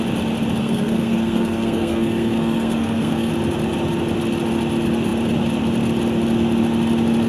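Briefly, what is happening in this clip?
Airbus A380 cabin noise during the climb after takeoff: a steady drone of the jet engines and rushing air.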